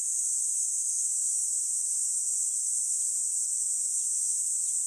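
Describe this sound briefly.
Steady, high-pitched chorus of singing insects.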